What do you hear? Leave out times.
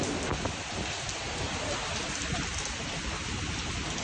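Hurricane wind and rain: a steady hiss of heavy rain with gusts buffeting the microphone in an uneven low rumble.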